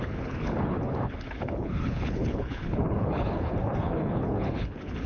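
Heavy wind rumble buffeting an action camera's microphone as an enduro mountain bike rolls fast down a dry dirt trail, with tyre noise on the gravelly surface and scattered knocks and rattles from the bike.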